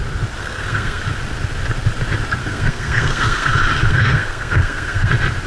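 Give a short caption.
Muffled low rumbling and scraping of movement on snow, picked up by a body-worn action camera.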